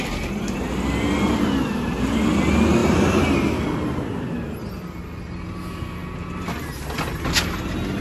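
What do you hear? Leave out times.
Natural-gas Peterbilt automated side-loader garbage truck.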